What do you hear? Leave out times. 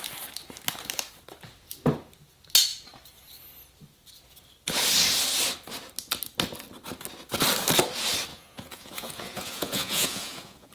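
Cardboard shipping box being opened by hand.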